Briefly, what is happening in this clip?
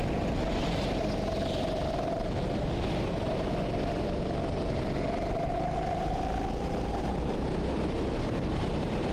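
Go-kart engine heard from on board at racing speed, loud throughout, its pitch climbing and dropping again and again as the kart accelerates and slows through the laps.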